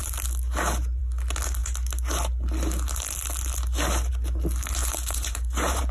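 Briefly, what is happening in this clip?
Peach jelly slime with melamine-sponge 'fruit flesh' pieces being squeezed and pressed between the hands, crunching and crackling in repeated squeezes with short pauses between them. A low steady hum runs underneath.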